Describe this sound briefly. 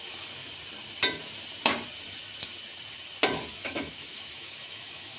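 Minced meat frying in oil in a metal pot with a steady sizzle.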